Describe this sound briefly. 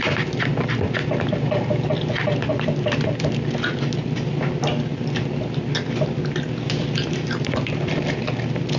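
Close-miked bangles jangling and clicking with each hand movement while hair is combed and pressed with a flat iron, over a steady low hum.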